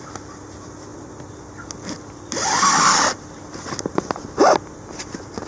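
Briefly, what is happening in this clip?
Cord being drawn through punched holes in a deer hide, with rustling and scraping of the stiff hide and fur under the hands.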